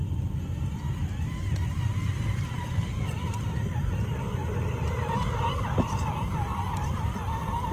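Electric motor and drivetrain of an Axial SCX10 III Ford Bronco RC crawler whining, the pitch wavering up and down with the throttle and growing louder about halfway through, as the truck churns through shallow water.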